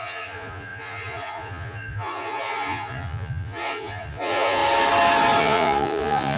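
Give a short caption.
Freight train's diesel locomotive sounding its horn in a series of long blasts as it approaches.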